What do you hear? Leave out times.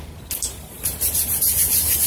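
Glass perfume spray bottle being spritzed.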